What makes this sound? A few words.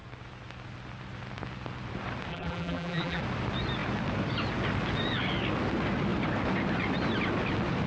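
sea waves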